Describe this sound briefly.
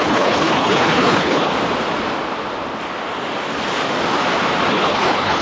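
Sea surf washing on a shingle beach.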